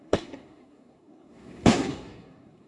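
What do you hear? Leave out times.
Aerial fireworks bursting one after another.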